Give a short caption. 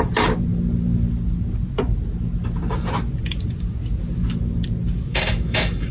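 Hair-cutting shears snipping through wet hair: a handful of quiet, separate snips.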